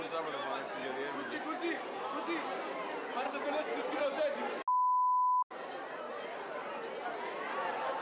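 Many people talking at once in a crowd, a steady babble of voices. A little past halfway the voices drop out completely for under a second while a single steady high beep sounds, the loudest sound here, before the babble resumes.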